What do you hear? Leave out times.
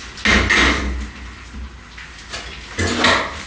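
Pliers gripping and turning a chrome shower diverter to tighten it onto the threaded shower pipe: short metal-on-metal clicks and scrapes in separate bursts, several times.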